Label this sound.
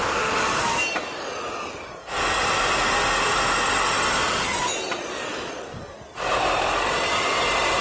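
circular saw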